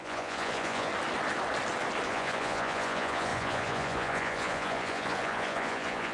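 Audience applauding, breaking out suddenly and holding steady as the demonstrator bows and rises at the end of the performance.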